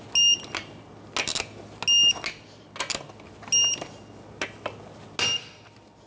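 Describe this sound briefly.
Torque wrench on the wheel's lug nuts, set to 76 foot-pounds.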